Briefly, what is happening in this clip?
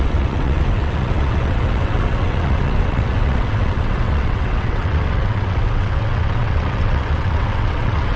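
Diesel semi-truck engines idling steadily.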